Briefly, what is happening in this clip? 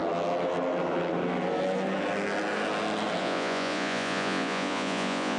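Grand Prix racing motorcycles passing one after another at high revs. Several engines overlap, their pitch rising and falling as they accelerate and change gear.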